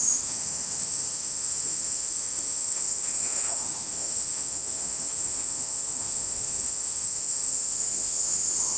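A steady chorus of insects shrilling continuously, high-pitched and unbroken, with faint distant voices underneath.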